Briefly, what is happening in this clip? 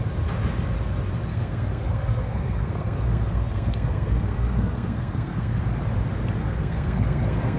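Two vehicles pass, each swelling and fading.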